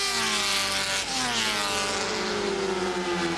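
Several Grand Prix racing motorcycle engines running at high revs, a number of overlapping engine notes each falling steadily in pitch. A new note comes in partway through.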